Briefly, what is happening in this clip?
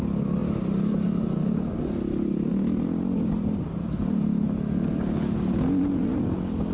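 Enduro dirt bike engine running hard on a trail ride.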